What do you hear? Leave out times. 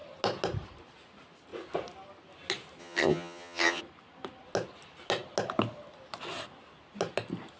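Metal spoon stirring thick mashed-banana paste in a glass bowl, clinking against the glass about a dozen times at irregular moments, often in quick pairs.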